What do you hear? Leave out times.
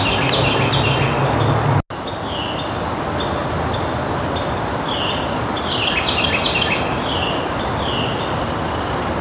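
Birds calling outdoors.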